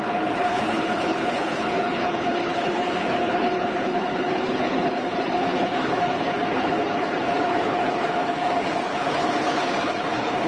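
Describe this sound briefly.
Deutsche Bahn ICE electric high-speed train pulling out and gathering speed alongside the platform. Its electric drive gives off a steady whine, and a lower tone slowly rises in pitch over the rumble of the wheels on the rails.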